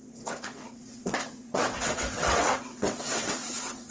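Hands being dried on a paper towel: faint rustling with a few light clicks, the sharpest just under two seconds in, over a low steady hum.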